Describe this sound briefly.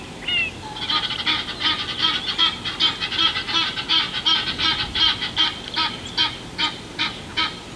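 A bird calling: a series of short repeated notes that grows louder.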